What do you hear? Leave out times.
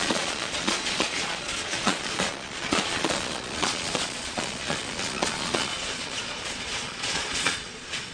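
Freight train wagons, covered vans and tank wagons, rolling past close by, their wheels clattering over the rail joints in a dense run of clicks and knocks.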